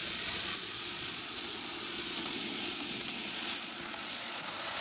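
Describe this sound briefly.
N-gauge model train (GreenMax Kintetsu 12410 series) running on TOMIX track.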